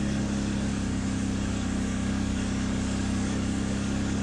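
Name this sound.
ATV engine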